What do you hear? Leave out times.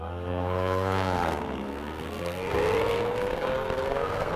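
Kawasaki Ninja ZX-25R's 250 cc inline-four accelerating hard from a standing start in a drag launch.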